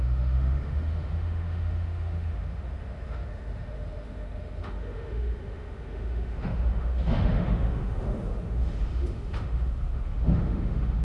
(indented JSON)
{
  "title": "Niehler Hafen, container harbour, Köln - early evening harbour ambience",
  "date": "2013-07-18 18:45:00",
  "description": "a few steps ahead\n(Sony PCM D50, DPA4060 AB60cm)",
  "latitude": "50.98",
  "longitude": "6.98",
  "altitude": "44",
  "timezone": "Europe/Berlin"
}